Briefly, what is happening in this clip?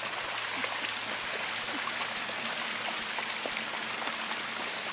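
Steady rush of water from a spout pouring into a shallow fountain pool, with splashing from a dog wading through the water.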